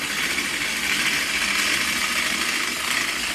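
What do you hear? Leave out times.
Plarail Edward battery-powered toy train running on plastic track: the steady whir of its small motor and gears with a low hum.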